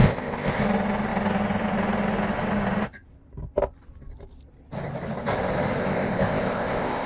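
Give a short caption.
Cordless drill driving a wood hole saw into a hard Granitek composite sink, in three runs.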